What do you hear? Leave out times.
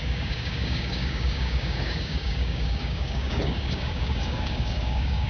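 Steady low rumble of a moving road vehicle, engine and road noise heard from on board.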